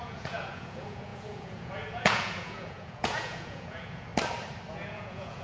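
Three sharp slaps of kicks striking a handheld taekwondo kicking target, about a second apart, the first the loudest.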